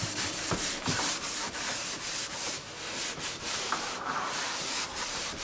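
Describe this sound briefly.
A cloth rubbing back and forth across a worktop, a continuous scratchy wiping as the surface is cleaned down with acetone ahead of a resin pour.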